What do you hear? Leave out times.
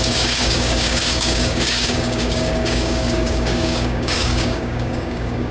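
Small packaging being handled and opened by hand.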